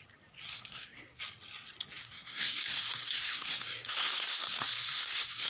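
Dry leaves and twigs crackling and rustling as brush is pushed aside and handled, much louder from about three and a half seconds in.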